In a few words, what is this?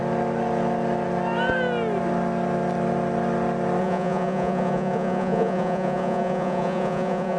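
horn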